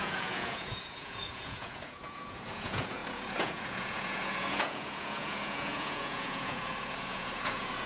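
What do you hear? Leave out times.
Side-loading garbage truck at work: its diesel engine revs up and back down several times as the hydraulic arm lifts and tips a wheelie bin, with knocks and clanks from the arm and bin.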